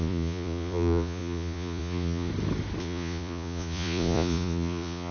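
Ragdoll kitten purring softly and steadily, with a light click about two and a half seconds in.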